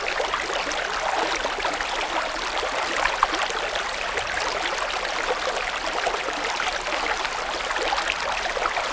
Water processing plant tower at Paljassaare - benfeita, água de outono
pure running water in a little river (center portugal)